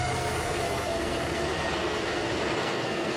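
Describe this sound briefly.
Diesel locomotive passing at the head of a long train of empty flat wagons.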